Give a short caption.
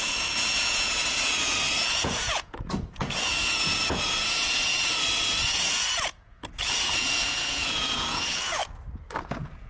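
Power drill with an eight-millimetre bit boring holes for screw bolts into timber floor framing. It runs steadily in three long goes with short breaks between them.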